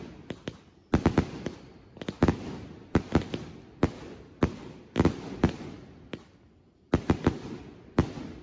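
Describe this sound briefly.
Three Dead Heat firework cakes firing together.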